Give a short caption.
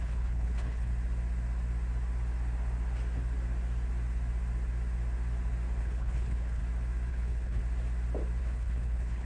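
Steady low machine hum with a faint even pulsing. A few faint soft scrapes and taps come from an ink cartridge being pressed and drawn across a paper towel to blot its nozzles.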